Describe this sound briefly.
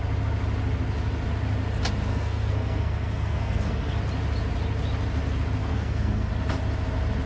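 Sailing yacht's inboard engine running steadily while motoring, a constant low rumble with a faint hum above it.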